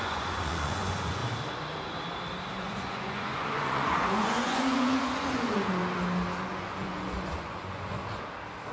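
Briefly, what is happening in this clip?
Electric tram leaving a stop.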